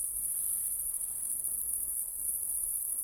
Unnamed Road, Horní Libchava, Česko - grasshoppers
The sound of grasshoppers on a forest road in the summer sun. Tascam DR-05, build microphones